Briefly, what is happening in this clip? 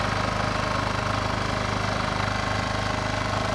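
Engine of a small farm machine running at a steady speed, one even, unchanging drone.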